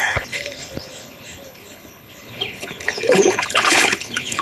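Water sloshing and splashing as a plastic mug is scooped through a plastic bucket of water and lifted out, starting a little before three seconds in and lasting just over a second.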